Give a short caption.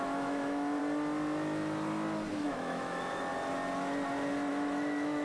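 Volkswagen Vento VR6 race car's 2.8-litre narrow-angle V6 heard from inside the cabin under full acceleration.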